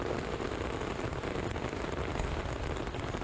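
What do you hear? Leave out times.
A row of ground-launched fireworks fountains and comets firing together: a dense, steady hissing rush with constant fine crackling, starting abruptly.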